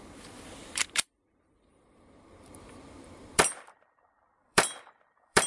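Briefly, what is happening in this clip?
Ruger LC9 pistol with a Twisted Industries .22 LR conversion firing a 10-round magazine.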